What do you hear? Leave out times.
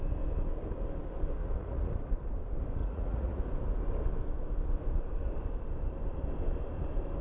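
Riding a 2015 Honda PCX150 scooter at road speed: heavy wind rumble on the microphone, with the steady drone of the scooter's single-cylinder engine and belt drive underneath.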